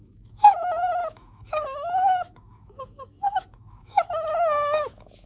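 A small dog whining in a series of drawn-out, wavering cries: three long ones with a few short ones between, the last falling in pitch at its end.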